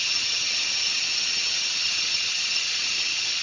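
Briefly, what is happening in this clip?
Milling machine spindle running a boring head through a bore, a steady hiss with a high, constant whine, sped up in fast-forwarded footage.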